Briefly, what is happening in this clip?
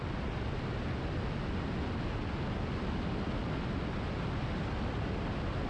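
Steady, loud rush of wind and engine noise aboard a microlight aircraft in flight.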